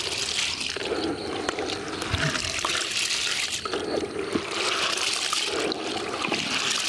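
Hands rubbing and squeezing soaked wheat grains in water in a plastic bucket, the water sloshing and splashing in repeated swells, washing the grain to loosen and rinse off the bran.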